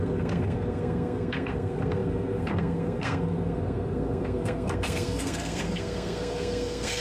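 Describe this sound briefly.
Metro-North M7 railcar toilet flushing: short rushes of water and air clearing the stainless steel bowl, over a steady hum.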